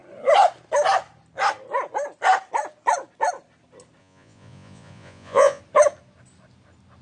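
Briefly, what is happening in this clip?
Dog barking in play: a quick run of about ten short barks.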